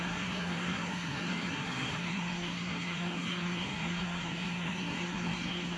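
Steady mechanical hum with a constant low tone and an even noise, unchanging throughout.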